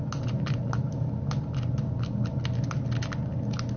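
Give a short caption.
Bogota lock-picking rake scrubbed and rocked in the keyway of a Wilson Bohannan brass padlock under tension.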